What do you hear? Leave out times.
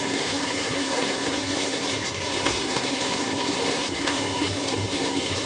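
A wooden spatula stirring soaked whole lentils with garlic and bay leaves in a pot, with a few light knocks. Underneath runs a steady hum with a hiss.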